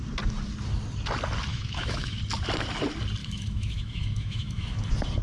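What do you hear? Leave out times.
Water sloshing and lapping against a fishing boat, over a steady low hum, with a few sharp clicks scattered through.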